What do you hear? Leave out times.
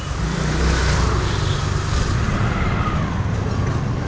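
Yamaha R6 inline-four sport bike running under way through its Akrapovic exhaust.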